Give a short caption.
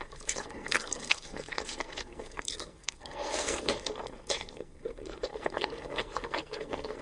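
Close-miked eating of chicken biryani by hand: wet chewing, lip smacks and squelching of rice mixed with gravy, a dense run of small clicks throughout.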